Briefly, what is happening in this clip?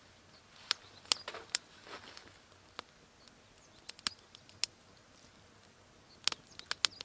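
Wood fire crackling in a small fire pan.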